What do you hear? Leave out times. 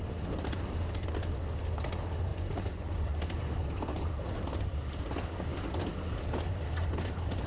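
Narrow-gauge Alishan Forest Railway train running along the track with a steady low rumble.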